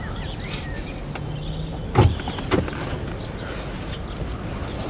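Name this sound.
ambience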